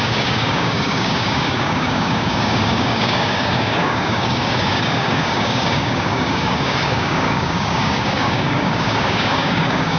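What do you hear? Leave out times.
Train passing close: a RoLa rolling-highway freight train of low-floor wagons carrying lorries rolls by with a loud, steady rumble of wheels on rail, with a clatter as each wagon passes.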